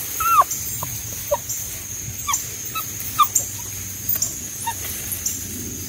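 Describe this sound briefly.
Basset hound puppy whimpering.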